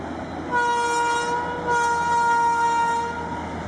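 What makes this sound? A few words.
train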